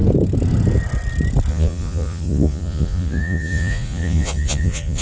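Bicycle being ridden: steady wind and tyre rumble, with a thin high squeal that comes and goes and a few sharp clicks in the second half.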